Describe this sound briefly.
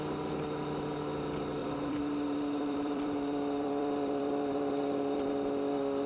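BMW K1200R Sport's inline-four engine and exhaust under way.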